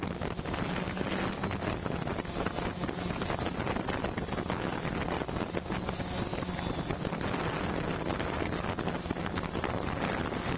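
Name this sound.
drone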